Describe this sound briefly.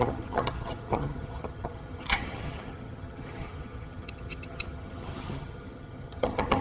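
Light metallic clicks and taps of a magnetic screwdriver and small steel mounting screws being started loosely into the lock body's mounting studs.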